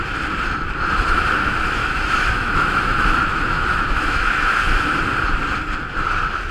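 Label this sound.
wind and skis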